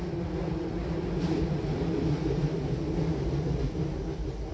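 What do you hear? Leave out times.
Hankyu commuter train heard from inside the car as it pulls alongside a platform: a steady low rumble with wheel clatter over rail joints.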